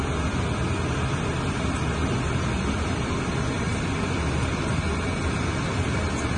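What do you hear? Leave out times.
Cabin noise in the cockpit of a Cessna Citation M2 business jet on final approach: the turbofan engines and the airflow over the airframe make an even, unbroken rushing noise, heaviest in the low range.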